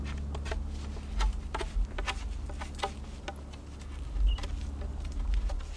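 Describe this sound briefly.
A knife carving a point onto a wooden stake: many short, sharp shaving and chipping clicks as the blade cuts into the wood.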